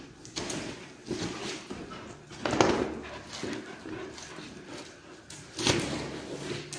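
A dog making short, scattered sounds, the loudest about two and a half seconds in and again about five and a half seconds in.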